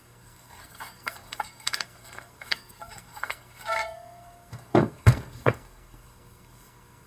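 Metal clinks and scraping as the crank's steel shaft slides out of a Ford tractor leveling box tube, with a brief ring as it comes free about four seconds in. Three loud knocks follow as the metal parts are set down on the workbench.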